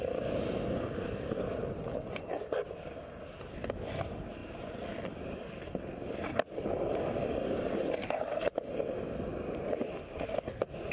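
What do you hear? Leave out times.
Skateboard wheels rolling over concrete, a continuous gritty rumble carried close through the board. A few sharp clacks of the board and trucks hitting or landing break in, and the rumble drops out briefly a few times.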